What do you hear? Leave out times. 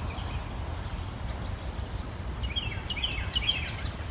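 Steady, high-pitched insect chorus that does not let up.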